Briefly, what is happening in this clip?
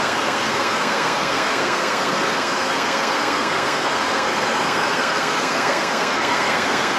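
Fire engines and their hose lines running at a house fire, heard as a steady rushing noise.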